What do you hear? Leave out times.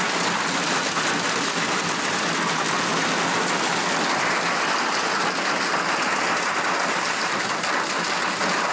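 Heavy hail and rain pelting a vehicle and the vineyard around it: a dense, steady clatter of countless small impacts.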